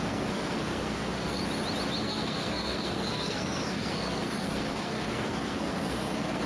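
Steady hiss of outdoor background noise. About one and a half seconds in, a faint high, rapid trill runs for about two seconds and ends on a few higher notes.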